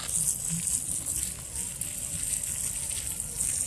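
Steady hiss of a water jet from a hose spraying onto the soil of a potted bonsai, washing the soil away to expose the trunk base.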